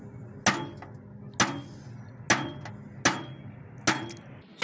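Hammer blows on a sheet-iron oil tin, cutting through its side: six sharp metallic strikes at about one a second, each with a short ring.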